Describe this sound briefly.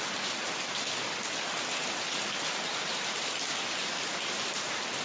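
Steady rain falling, dense with many small drop impacts on a wet hard surface, even and unbroken throughout.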